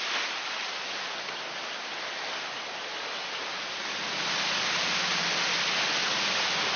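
Steady rushing and splashing of canal water churned by a passing passenger boat's wake, swelling louder about halfway through. No engine is heard.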